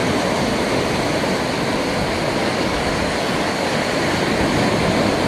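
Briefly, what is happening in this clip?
Ocean surf washing onto a sandy beach, a steady rush.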